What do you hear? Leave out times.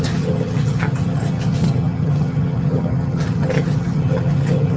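Pages of a softcover book being handled and turned by hand: soft paper rustles and light flicks now and then, over a steady low hum.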